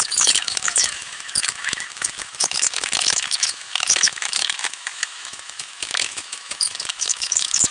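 Scattered light clicks, clinks and high squeaks as metal mini BMX bike parts are handled and the handlebars are worked into the stems during assembly.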